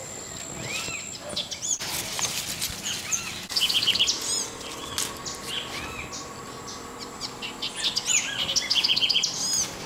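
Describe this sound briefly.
Birds chirping and calling in short repeated notes over faint outdoor ambience.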